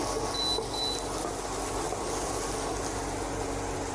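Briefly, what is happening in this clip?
Chopped garlic, onion and shallot sizzling gently in melted butter in a nonstick pan over low heat. A wooden spatula stirs them with scattered soft scrapes and taps against the pan.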